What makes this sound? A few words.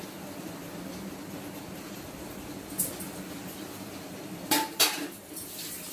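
bowl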